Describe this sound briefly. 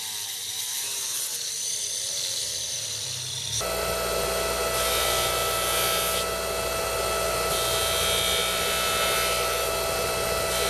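A jeweller's rotary tool running, its spinning bit grinding and finishing a small metal hexagram pendant.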